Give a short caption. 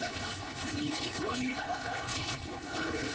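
Several people's voices talking over one another while a vehicle engine runs.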